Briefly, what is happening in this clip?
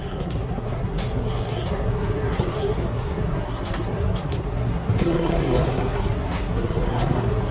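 Motorcycle engine running steadily while riding.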